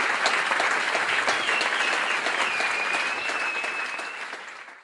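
Theatre audience applauding, many hands clapping at once, with a high wavering whistle over the clapping. The applause fades in the last second and cuts off shortly before the end.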